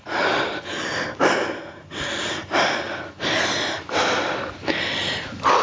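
A woman breathing hard and fast from exertion during a set of bent-over dumbbell rows: about eight forceful breaths, one every second or less.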